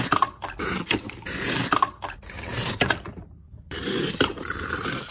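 Die-cast toy cars rolling and scraping down a ramp of ribbed plastic drinking straws: a rattling scrape with sharp clicks, in several bursts, cut by a brief silence about three and a half seconds in.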